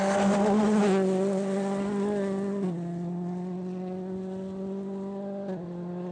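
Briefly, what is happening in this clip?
Rally car engine running at high, fairly steady revs.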